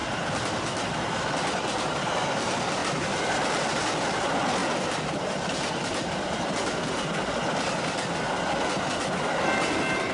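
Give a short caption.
Metra push-pull commuter train of bilevel cars passing close at speed: a steady rumble with the clickety-clack of wheels over rail joints.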